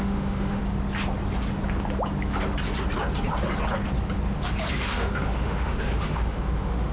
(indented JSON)
{
  "title": "Sandviken, Bergen, Norway - waterfront",
  "date": "2012-08-28 19:36:00",
  "description": "Water bubbling against the wooden pier, distance fog horn and jet plane, port sounds",
  "latitude": "60.41",
  "longitude": "5.32",
  "timezone": "Europe/Oslo"
}